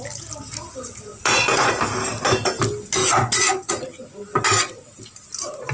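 Metal spatula scraping and clinking against the pan while stirring a watery potato curry. It is a run of irregular, sharp strokes that starts about one and a half seconds in.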